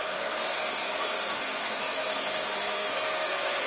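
Car engine idling steadily, heard from beneath the car, warm and running with its oxygen sensor active and the fuel injection constantly being adjusted.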